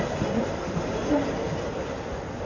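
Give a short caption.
A Keihan Keishin Line electric train running round a sharp curve, its wheels rumbling on the rails.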